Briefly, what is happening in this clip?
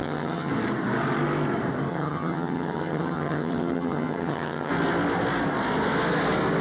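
A pack of BriSCA F1 stock cars racing, their V8 engines making a loud, dense, continuous engine noise that rises and falls a little as cars pass.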